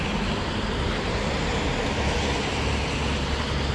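Steady wind rumbling on the microphone, broken by a split-second gap in the sound just after the start.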